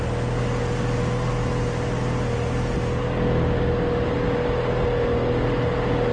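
Small motorboat's outboard motor running steadily at low speed, a constant hum with a steady whine, under a wash of water and wind noise.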